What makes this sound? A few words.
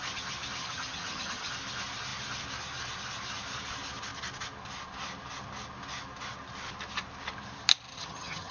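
sponge rubbing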